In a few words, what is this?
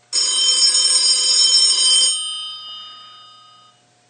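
telephone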